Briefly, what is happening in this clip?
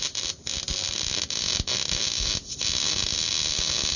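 Wire-feed MIG welder arc crackling steadily as it welds a steel-pipe nerf bar.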